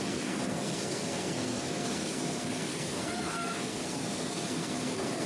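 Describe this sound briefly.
Steady rushing noise of a fast-food kitchen: ventilation and griddle running.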